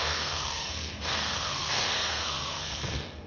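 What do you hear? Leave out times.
Variable-speed electric hand drill boring with a twist bit into a broken stem screw lodged in a brass tuba valve piston, to drill it out.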